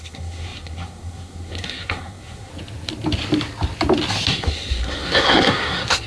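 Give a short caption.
Handling noise of a camera pushed and dragged along the floor in a tight gap under furniture.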